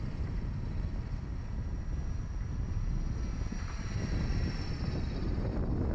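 Radio-controlled helicopter in flight heard from a camera on board. Rotor wash and wind buffet the microphone with a heavy rumble, while a high, thin whine from the drive, wavering slightly in pitch, runs above it.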